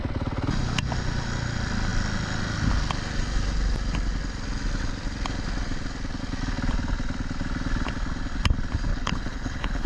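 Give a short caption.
Dirt bike engine running and revving up and down as it rides over rutted ground.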